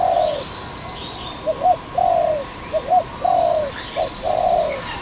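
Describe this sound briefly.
Spotted dove cooing over and over, soft low coos in phrases of two or three notes.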